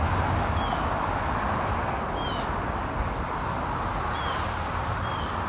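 A bird giving four short, high, falling calls, spaced a second or two apart, over steady outdoor background noise with a low rumble.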